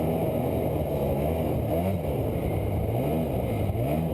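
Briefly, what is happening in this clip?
Snowmobile engine running under load.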